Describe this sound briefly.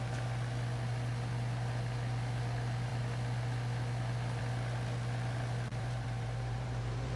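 Heat pump outdoor unit running while R-410A is charged into it.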